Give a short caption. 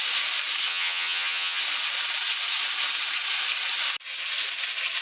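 Beef rolls sizzling in hot oil in a pan: a steady, bright frying hiss, broken by a brief dip a few times.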